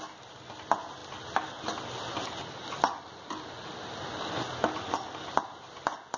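Sliced onions frying with a faint sizzle in a black kadai while a steel spoon stirs them, its edge giving irregular sharp clinks and scrapes against the pan.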